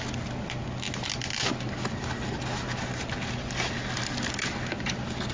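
Paper being handled and unfolded, with short crinkles and rustles in a cluster about a second in and again near the end.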